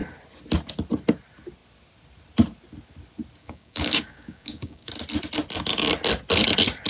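Fingernails clicking and scratching at the plastic shrink-wrap on a 5 Surprise Mini Brands capsule ball. From about four and a half seconds in, a dense crackling as the wrap is torn open along its zipper tear strip.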